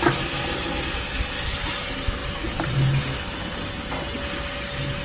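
Water hissing as it runs into a cow's stainless steel drinking trough while she drinks, with a few light knocks. A steady machine hum runs underneath.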